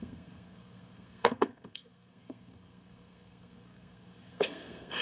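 Sharp clacks of a cue and balls on a mini tabletop pool table: a quick cluster of knocks about one and a half seconds in, a faint one a moment later, and another clack near the end.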